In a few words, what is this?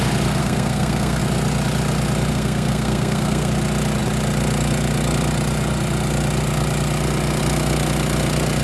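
snowblower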